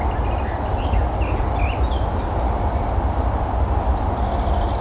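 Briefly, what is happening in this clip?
Open-field ambience: a steady low wind rumble on the microphone, with birds giving scattered short high chirps and trills.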